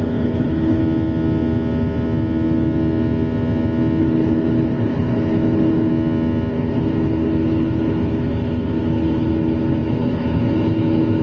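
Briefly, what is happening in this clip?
Boeing 737-800 cabin noise during the climb after takeoff: the steady drone of its CFM56-7B turbofan engines heard inside the cabin, made of several held tones. One tone pulses slowly and evenly throughout.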